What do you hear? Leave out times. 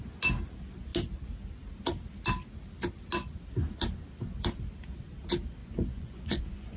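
Slime being stirred with a small spatula in a glass bowl.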